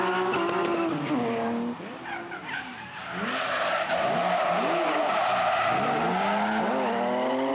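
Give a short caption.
BMW drift cars' engines revving up and down hard through slides.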